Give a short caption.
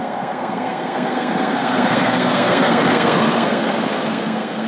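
A DB Schenker electric locomotive passing through the station on its own, with a steady hum and a rushing rail noise.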